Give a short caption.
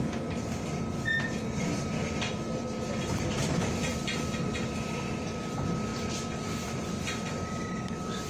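Cabin noise of a MAZ-105 articulated city bus under way: engine and drivetrain rumble with road noise and small rattles.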